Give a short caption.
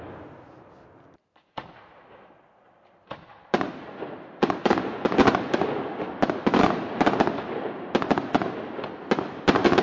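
Aerial fireworks display: one loud bang that dies away, a short lull with a single crack.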